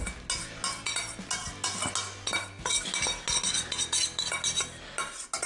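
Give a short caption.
A spoon scraping and clinking against the inside of a stainless steel bowl, scraping out melted chocolate.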